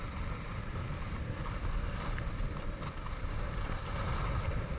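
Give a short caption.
Skis sliding and scraping over groomed snow on a downhill run, with wind buffeting the microphone.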